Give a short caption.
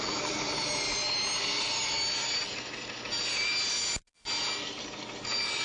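Bandsaw cutting a circle in plywood as the board is turned on a pivoting circle-cutting jig, using a blade a bit wide for the curve.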